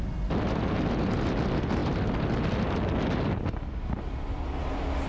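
Land Rover Defender driving, a steady low engine and road rumble, with wind buffeting the microphone loudly from about half a second in until about three and a half seconds in.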